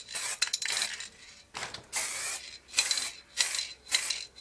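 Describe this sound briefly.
Aerosol can of white spray paint hissing.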